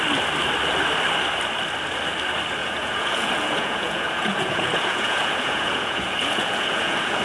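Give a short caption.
Steady sound of sea water lapping and sloshing, with a few brief clicks scattered through it.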